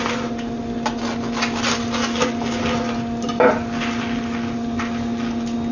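Pieces of crisp toasted sandwich being handled and set down on a wooden board, with faint crumbly ticks and one sharp knock about three and a half seconds in. A steady low hum underneath.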